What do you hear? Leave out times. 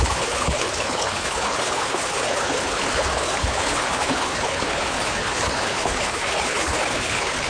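The Spree river rushing steadily, with a few short low thumps over it.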